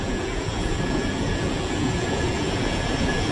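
A Lumo class 803 electric train standing at the platform, giving off a steady low rumble and hum with faint steady high-pitched whines from its equipment, in the noise of the station.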